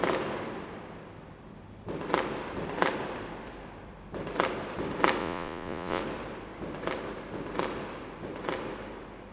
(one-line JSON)
{"title": "Hotel Caruso, Prague, Czech Republic - fireworks", "date": "2011-06-21 21:50:00", "description": "Unexpected distant fireworks, recorded echoing around a large courtyard", "latitude": "50.09", "longitude": "14.42", "altitude": "200", "timezone": "Europe/Prague"}